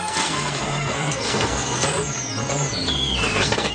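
Ford Focus RS WRC rally car's turbocharged four-cylinder engine and drivetrain at speed on a gravel stage. A high whine falls over about three seconds as the car slows into a corner, then rises again near the end as it pulls away.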